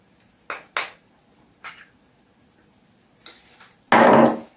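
A few light clicks and taps of kitchenware being handled, then one loud knock near the end, like a container or utensil set down on the table.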